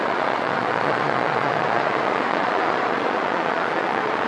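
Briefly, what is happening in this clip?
Steady rushing background noise with no distinct events.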